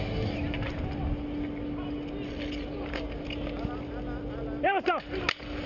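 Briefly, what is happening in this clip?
Street hockey play heard through a helmet-mounted camera's microphone: steady movement noise and a low hum, broken by sharp clacks of sticks and ball on the paving.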